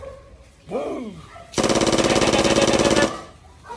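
A rapid burst of automatic gunfire lasting about a second and a half, starting a little before the middle. A short cry that rises and falls in pitch comes just before it.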